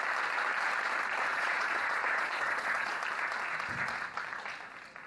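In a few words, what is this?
applause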